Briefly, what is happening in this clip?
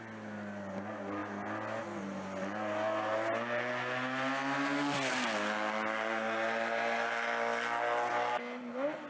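Racing car engines revved hard through a slalom of cones, the pitch climbing and falling again and again with throttle lifts and gear changes.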